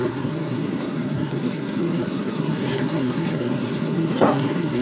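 Cooking oil pouring in a steady stream from a carton onto the wire rack of an empty stainless-steel deep fryer. A single sharp knock sounds about four and a half seconds in.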